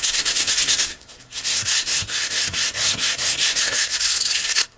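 120-grit sandpaper rubbed by hand in quick back-and-forth strokes over the rusty steel head of a Woodings-Verona boy's axe, taking off rust. The strokes pause briefly about a second in and stop about four and a half seconds in.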